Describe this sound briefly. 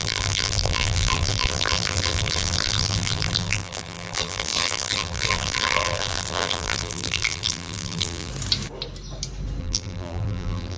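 Food frying in hot oil in a wok. An egg fries first with dense crackling and popping spatter. After a short quieter break there is a loud, steady sizzle as hotdogs fry.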